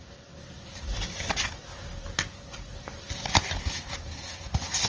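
Yu-Gi-Oh! trading cards being leafed through by hand, card sliding over card: faint papery swishes and small snaps, starting about a second in and coming every second or so.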